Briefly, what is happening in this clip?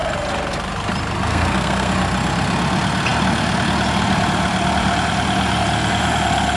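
Kubota L50 turbo tractor's diesel engine running steadily as it pulls a disc harrow across sandy ground.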